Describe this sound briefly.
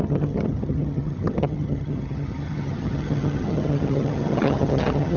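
Motorcycle under way at around 68 km/h: steady engine and road noise with wind rumbling on the microphone, and a few short knocks.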